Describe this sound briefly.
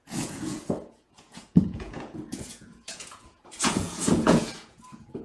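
Kittens scampering and tussling on a hard floor among their beds and toys.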